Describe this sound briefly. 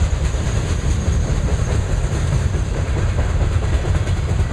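Freight train cars rolling past at close range: steel wheels running on the rails, a steady low rumble with rapid clicks.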